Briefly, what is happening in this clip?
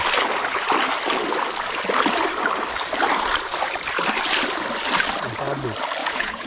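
Shallow river water sloshing and splashing without pause, in many small irregular splashes, as a fishing net is worked in the water.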